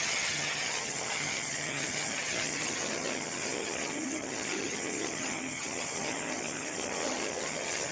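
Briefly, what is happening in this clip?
High-pressure spray wand at a self-serve car wash blasting water onto a car's body and glass: a loud, steady hiss of spray.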